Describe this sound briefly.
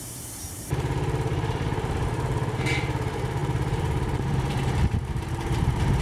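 Small petrol engine of a homemade band sawmill running.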